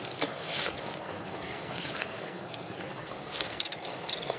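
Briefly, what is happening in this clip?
Rough sea waves surging and breaking against rocks, with frequent short splashes close by and wind on the microphone.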